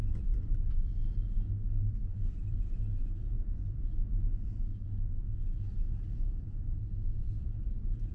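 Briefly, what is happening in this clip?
Steady low rumble inside a detachable gondola cabin riding along its haul rope.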